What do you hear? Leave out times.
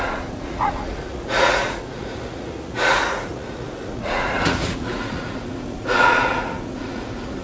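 A man breathing heavily.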